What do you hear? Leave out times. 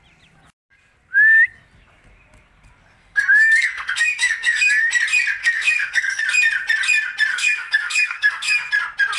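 Grey francolin calling: loud, short whistled notes, each ending in an upward hook.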